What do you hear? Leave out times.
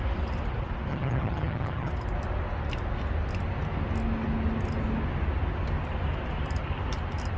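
Small scattered clicks and clinks of metal parts and tools being handled while the poppet valve assembly is fitted back onto a Mercury two-stroke outboard, over a steady low rumble; the engine is not running.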